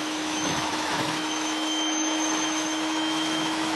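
Steady hiss of water spraying from the gun of an IK Foam Pro 12 pressurized sprayer, over a steady hum from its battery-powered air compressor.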